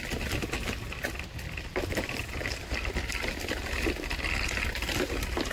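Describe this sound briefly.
Irregular crunching and clicking of a kick-propelled ride moving along a road, with a steady low wind rumble on the microphone.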